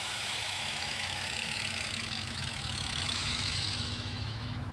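A steady low engine hum with a hiss that slowly fades, and a short sharp clatter just before the end.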